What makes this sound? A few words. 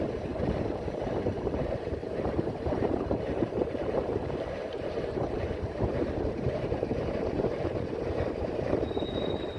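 wind noise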